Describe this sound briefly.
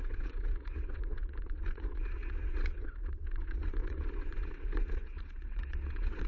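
Mountain bike riding fast down a forest trail: continuous wind buffeting on the microphone and tyre noise over the dirt and gravel path, with frequent small clicks and rattles from the bike over rough ground.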